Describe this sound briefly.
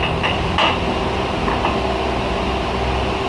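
Steel tooling and gearbox parts clinking against a hydraulic shop press.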